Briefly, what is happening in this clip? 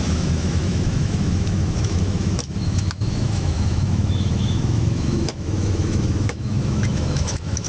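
Steady low engine rumble of street traffic, with a few short dips in level.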